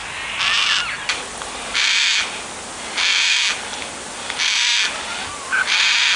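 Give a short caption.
Yellow-tailed black-cockatoos calling.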